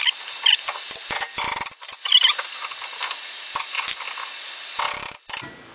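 Metal hand tools clinking and scraping in a run of sharp, irregular clicks, with a couple of brief metallic rings, as a wrench and socket are worked onto a tight-fitting nut at the wheel hub.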